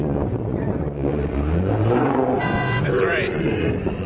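Nissan GT-R's twin-turbo V6 revving as the car pulls away, the engine note rising and then falling over about two seconds around the middle, with a brief high-pitched tone near the end and people talking.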